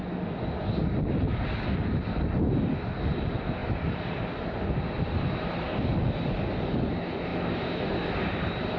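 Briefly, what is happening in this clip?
Boeing 737-800's CFM56-7B jet engines running at taxi power, a steady rushing engine noise.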